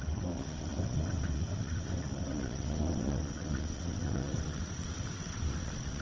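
Low, steady rumble of thunder with rain falling, with no sharp crack.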